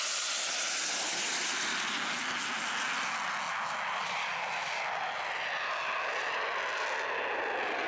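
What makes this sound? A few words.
jet engine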